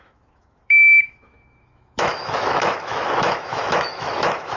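Shot timer beeps once, short and high, about a second in. From about two seconds in a Glock 34 9mm pistol fires a quick string of shots at steel plates, about two shots a second.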